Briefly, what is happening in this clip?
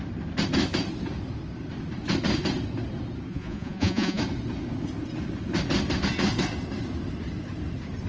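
Double-stack intermodal freight cars rolling past with a steady low rumble.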